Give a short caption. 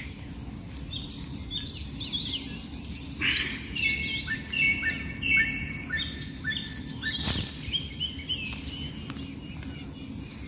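Outdoor ambience: small birds chirping on and off over a steady, high insect drone.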